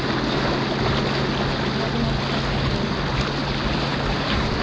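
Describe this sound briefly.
Steady wash of wind on the microphone and sea lapping at the shore rocks.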